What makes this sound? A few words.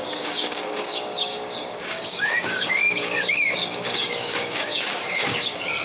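birds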